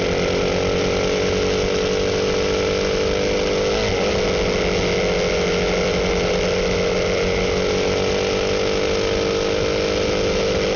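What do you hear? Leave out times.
Motorcycle engine running loud and steady, its pitch drifting slowly up and down.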